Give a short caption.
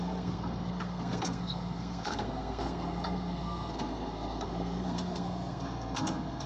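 Doosan DX140W wheeled excavator's diesel engine running under load, its pitch stepping up and down as the hydraulics work. Frequent sharp clanks and scrapes come from the bucket dragging soil to level the ground.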